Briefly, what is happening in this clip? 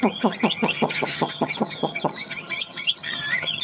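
Chinese hwamei singing: a continuous run of whistled phrases that slide up and down in pitch.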